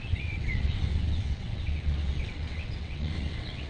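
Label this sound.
wind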